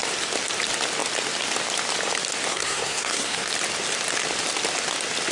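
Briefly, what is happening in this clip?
Steady rain falling, with many separate drops ticking through an even hiss.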